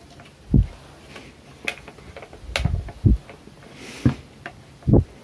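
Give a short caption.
Hard plastic parts of a slow juicer knocking and clicking as they are handled and fitted together.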